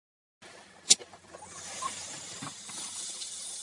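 After a silent start, a single sharp click, then a steady faint hiss as someone draws in through a small pipe held in the mouth.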